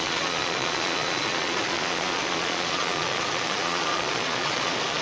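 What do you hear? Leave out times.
Campbell vertical CNC grinder running, a steady, even hiss with a low hum beneath.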